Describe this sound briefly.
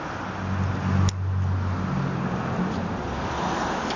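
Street traffic noise: a steady wash of passing cars.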